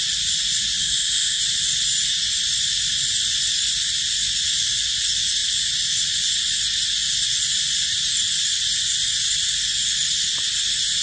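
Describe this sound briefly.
Steady high-pitched drone of a forest insect chorus, unchanging throughout.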